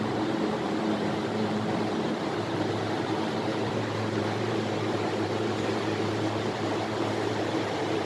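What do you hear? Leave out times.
Freezer cold room's twin-fan evaporator unit running.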